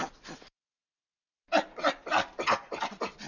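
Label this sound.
animal calls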